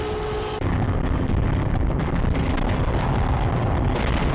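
Loud wind buffeting and vehicle running noise on a dashcam's microphone. It cuts in abruptly about a second in, replacing a steady tone.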